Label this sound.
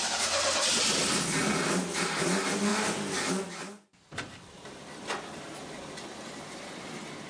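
car engine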